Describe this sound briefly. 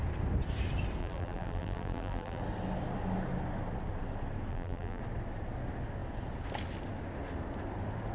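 Wind rushing over an action camera's microphone on a moving bicycle, mixed with road and traffic noise.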